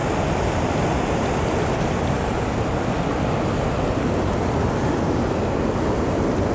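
Steady rush of fast-flowing river water from rapids below a waterfall, an even unbroken noise with no distinct events.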